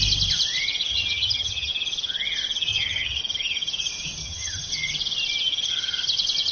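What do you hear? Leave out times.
Chorus of crickets and other insects.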